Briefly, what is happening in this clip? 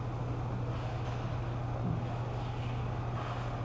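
Steady rumble of an indoor roller hockey rink during play, under a constant low hum, with a few faint, scattered clatters that fit inline skate wheels rolling on the plastic tile floor and sticks at the far end.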